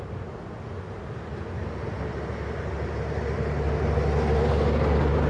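A train rolling past: a low rumble with a rushing noise that grows steadily louder over the second half.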